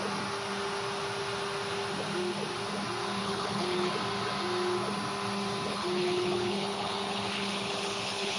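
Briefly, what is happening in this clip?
CNC milling machine cutting an aluminium bar: the spindle and end mill run with a steady hum while two compressed-air nozzles aimed at the cutter hiss.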